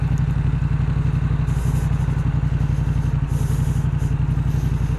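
2019 Yamaha MT-07's 689 cc parallel-twin engine idling steadily through an aftermarket Arrow full exhaust with its baffle fitted and no catalytic converter.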